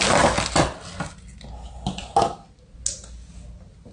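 Rustling and handling of craft materials on a wooden tabletop as things are gathered together, with a sharp tap about three-quarters of a second in and a few light knocks and clicks later.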